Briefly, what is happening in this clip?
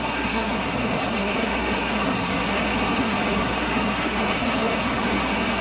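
A 2007 Clausing CV1640CNCF CNC turning center running a sample program, giving a steady mechanical whine made of several fixed pitches.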